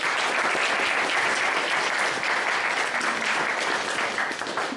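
Audience applauding, starting just after the close of a speech and dying away near the end.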